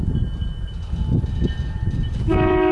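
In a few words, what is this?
train horn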